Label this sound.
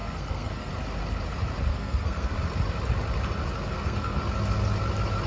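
truck engine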